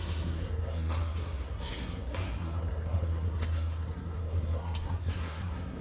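Gym ambience during a 135 lb barbell bench-press set: bursts of hard breathing with the reps about every one to two seconds and a few light metallic clinks from the loaded bar, over a steady low hum.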